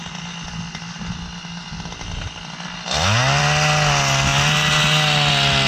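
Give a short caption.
A small engine.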